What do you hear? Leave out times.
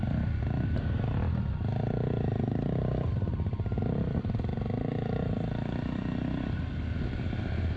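An off-road trail motorcycle's engine running steadily as the bike is ridden.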